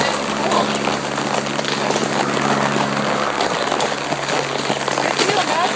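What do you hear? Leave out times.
Horses walking on a dirt trail, their hooves falling softly and irregularly.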